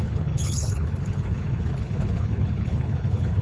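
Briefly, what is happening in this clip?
Old jeep's engine running as it drives over a dirt field, a steady low rumble.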